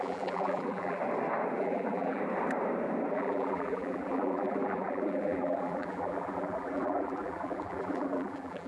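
Airplane passing overhead: a steady, loud engine noise that eases off near the end.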